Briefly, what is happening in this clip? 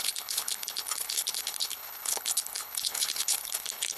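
A Rubik's 2x2 cube being turned quickly by hand: a fast, irregular run of plastic clicks and clacks as its layers snap round.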